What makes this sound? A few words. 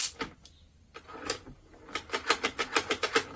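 air blow gun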